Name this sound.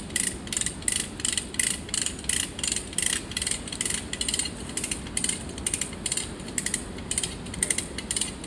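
ratchet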